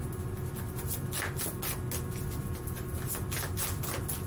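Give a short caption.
Oracle card deck being shuffled by hand: a run of irregular quick flicks and taps of the cards.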